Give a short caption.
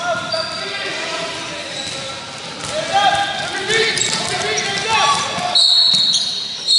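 Basketball bouncing on a hardwood gym floor under indistinct shouting voices in a large hall.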